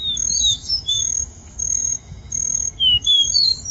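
Caboclinho, a Sporophila seedeater, singing short, descending whistled notes several times. Under it runs a high, steady insect trill that comes and goes in pulses.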